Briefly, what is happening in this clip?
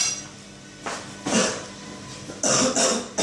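A woman laughing under her breath in a few short, breathy bursts.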